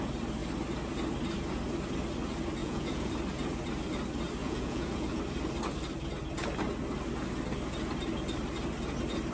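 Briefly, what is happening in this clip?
Feed grinder running steadily while grinding corn, a continuous mechanical din.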